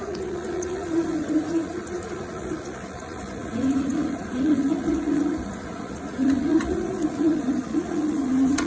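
Hot oil sizzling steadily in a frying pan as potato strips deep-fry. Over it runs a simple low tune, one wavering note at a time, that stops and starts a few times and is the loudest sound.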